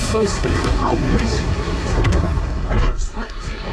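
Police body camera audio from inside a car: a steady low rumble of the running vehicle, starting abruptly, with muffled voices over it.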